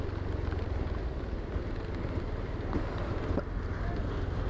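Motor scooter riding slowly through rain on a wet road: a steady low rumble of wind on the camera microphone mixed with the engine, with a few sharp ticks about three seconds in.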